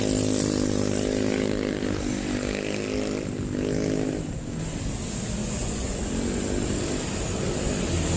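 A motorcycle engine running on the road, its note fading about four and a half seconds in, over steady street traffic.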